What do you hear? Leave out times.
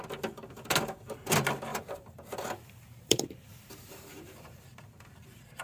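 Irregular clicks, taps and knocks of hands working on a Dell desktop tower's motherboard, cables and metal chassis. They come in busy runs.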